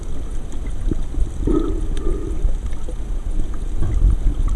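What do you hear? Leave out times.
Muffled underwater water noise picked up by a submerged camera.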